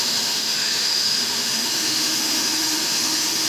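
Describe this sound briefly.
Shop Fox W1729 band saw running and cutting a yellow cedar plank along a paddle outline, a steady high-pitched whine of blade through wood.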